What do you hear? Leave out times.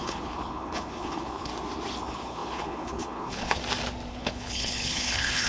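Thick steak searing in a hot cast-iron skillet on a wood stove.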